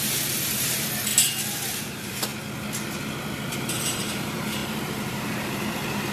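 Open-frame 60 kVA diesel generator set running steadily, an even low engine drone, not very loud for an unenclosed genset. A few light clicks sound over it.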